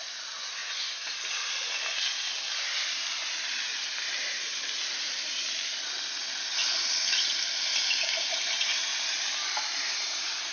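A steady, even hiss, a little louder from about six and a half seconds in.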